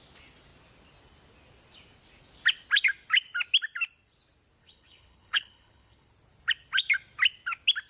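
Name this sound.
bulbul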